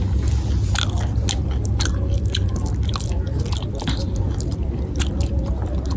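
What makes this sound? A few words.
crunching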